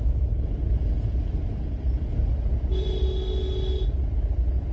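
Car travelling along a hill road, its engine and road noise a steady low rumble; about three seconds in, a vehicle horn sounds once for about a second.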